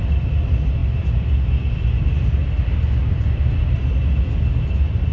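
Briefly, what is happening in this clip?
Cabin noise of a Haramain high-speed train running at about 245 km/h: a loud, steady low rumble with a faint steady high whine above it.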